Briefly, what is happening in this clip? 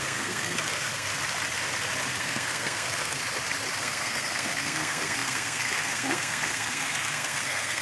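Man-made stone waterfall pouring over stacked rocks into a pond: a steady rush and splash of falling water.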